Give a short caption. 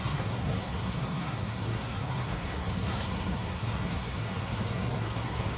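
Steady low outdoor rumble with a wide hiss over it, and brief high-pitched ticks now and then.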